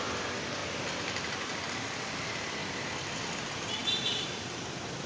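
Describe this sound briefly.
Bus engines running at a bus depot.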